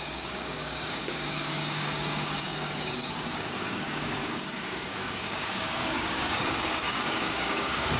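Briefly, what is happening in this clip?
JZ-2.3B automatic padlock-shell drilling combination machine running.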